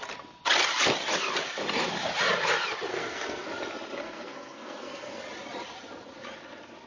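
Arrma Fireteam RC truck's brushless electric motor and drivetrain whining loudly at full throttle. It cuts in suddenly about a second in, then the whine falls in pitch and fades over the next few seconds.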